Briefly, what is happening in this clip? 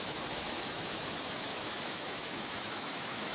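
Whitewater river rapids rushing steadily.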